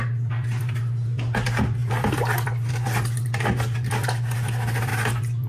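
Scattered light knocks and scrapes from handling the Fluval FX6 canister filter's plastic trays and wet filter media, over a steady low hum.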